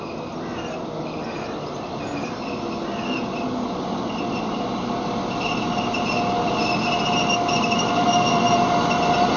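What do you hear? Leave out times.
Class 195 diesel multiple unit arriving and slowing, getting louder as it nears, with a steady high-pitched squeal from its brakes or wheels. After a sudden break, its underfloor diesel engines rev up and get louder as the train pulls away.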